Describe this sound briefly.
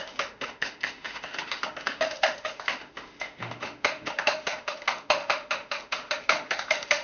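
Wire whisk beating eggs in a plastic bowl, its wires scraping and tapping the bowl in quick, regular strokes.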